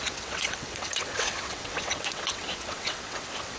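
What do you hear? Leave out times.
Close-up eating sounds: chewing, biting and sharp irregular mouth clicks and smacks as two people eat chicken and parathas with their hands.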